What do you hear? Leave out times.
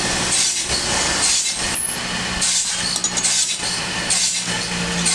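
Metal lathe turning a metal door-handle rod.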